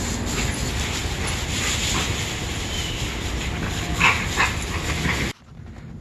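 Two dogs playing rough on a lawn, one giving two short yips about three and a half seconds in, over a steady outdoor hiss. The outdoor sound cuts off abruptly near the end, leaving it much quieter.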